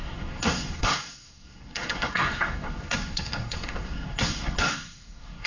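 Small hammer tapping a punch against a car's accelerator-pedal bracket to mark hole positions for drilling. About six sharp metallic taps with light clinks between them; two taps, about a second in and near the end, are the loudest.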